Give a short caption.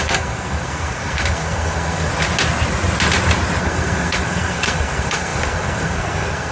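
Model train running on the layout's track: a low rumble with regular sharp clicks.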